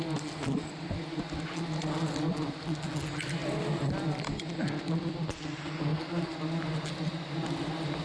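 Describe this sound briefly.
A mass of honeybees buzzing steadily close around the nest, with single bees whining past in rising and falling glides. Scattered sharp knocks and ticks come through the buzz.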